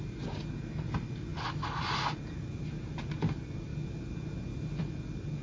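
Light handling sounds from a small diecast model car being moved and set down on a tabletop: a few small clicks and a short scrape, over a steady low hum.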